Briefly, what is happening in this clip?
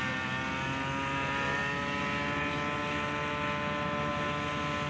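Ultralight aircraft engine and propeller running steadily as the plane rolls across the grass.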